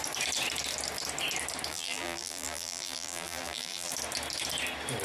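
Ghee melting and sizzling in a kadai over the flame, with a steady crackle of tiny pops.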